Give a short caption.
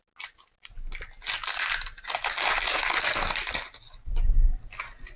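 Foil trading-card packs torn open one after another.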